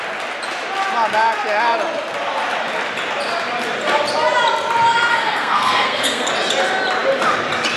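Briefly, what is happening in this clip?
Indoor volleyball rally in a large, echoing gym.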